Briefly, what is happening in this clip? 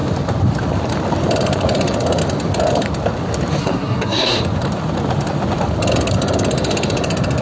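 Steady running noise of a vehicle on the road that slowly eases off, with scattered light clicks and ticks.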